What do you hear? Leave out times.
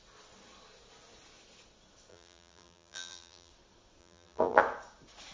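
Pencil scratching faintly as it traces around an upturned ceramic bowl on card.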